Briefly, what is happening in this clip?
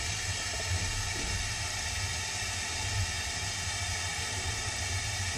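Steady hiss of steam in the cab of a narrow-gauge 2-6-2 steam tank engine over a low rumble.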